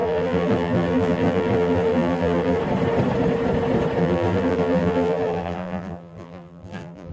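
A metal lathe running under power with a steady whine while a single-point tool cuts 1.5 mm pitch threads on a welded truck hub spindle. About six seconds in the sound dies away, and a few clicks follow.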